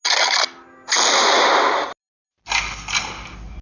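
Three sharp bursts of noise in a row, each stopping abruptly. The first is short, the second lasts about a second and fades away, and the third is fainter, with a low rumble beneath it.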